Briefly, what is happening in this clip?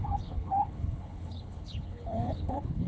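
Domestic hens clucking.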